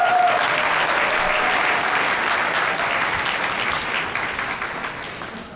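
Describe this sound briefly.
Audience applauding.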